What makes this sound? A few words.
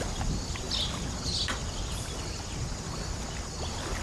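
bird call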